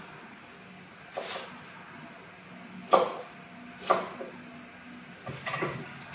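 A few sharp knocks of kitchen utensils and food being handled on the counter, one every second or so, then a short run of lighter clatter near the end, over a faint steady low hum.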